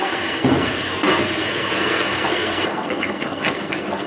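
Thick jackfruit curry simmering and bubbling in a steel kadhai, with a spatula knocking against the pan twice about a second in; later come small irregular pops of bubbles bursting.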